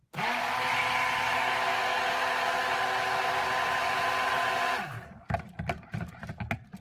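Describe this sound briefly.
Stick blender mixing additives into soap-making oils in two bursts.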